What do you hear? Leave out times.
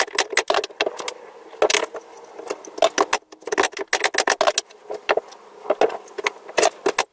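Rapid, irregular sharp clicks and knocks: wooden strips being fitted together and a nail gun firing as a glued finger-jointed frame panel is pinned together.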